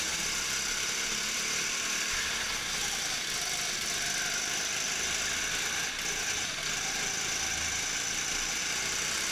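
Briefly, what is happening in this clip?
Go-kart engine running at racing speed, its revs rising and falling through the corners, heard from the driver's seat.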